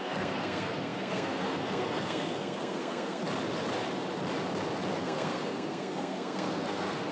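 A carnival bloco's band playing over a PA system, with the crowd, recorded so loud that it blurs into one dense, steady roar with a faint beat running through it.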